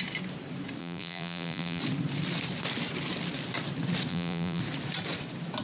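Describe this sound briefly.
Camp cooking gear being handled.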